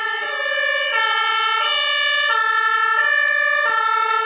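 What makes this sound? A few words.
fire engine siren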